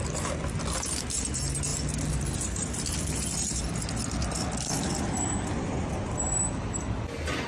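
A bunch of keys jangling and clicking as it is handled at a bicycle with a cable lock, over a steady low rumble.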